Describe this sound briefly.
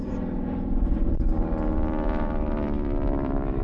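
North American Harvard IV's Pratt & Whitney R-1340 Wasp nine-cylinder radial engine and propeller in flight during an aerobatic display. The engine note is loud and continuous, sweeping up and down in pitch as the plane passes and manoeuvres.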